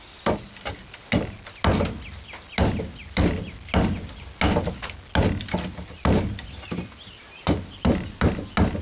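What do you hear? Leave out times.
Side axe hewing a wooden scythe-snath grip.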